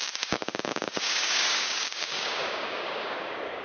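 A firework hissing loudly as it throws sparks, with a fast run of sharp crackling pops in the first second. The hiss grows duller toward the end.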